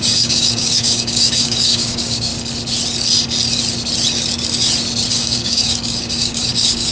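Tojiro white-steel petty knife edge being pushed and drawn across a hard Shapton Pro water stone, a fast run of wet rasping strokes about four a second. This is the repeat sharpening pass with fewer strokes per side, after a burr has been raised on both sides.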